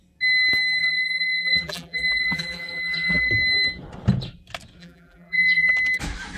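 Car instrument-cluster warning chime beeping in long steady tones while the dashboard runs its ignition-on check, then, about five and a half seconds in, the Renault Kadjar's 1.5 dCi (K9K) diesel engine cranks and starts, settling into a running rumble with the chime sounding once more.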